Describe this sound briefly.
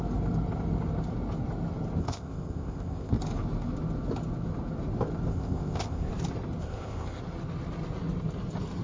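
Toyota HiAce campervan driving, its engine and road noise heard from inside the cab.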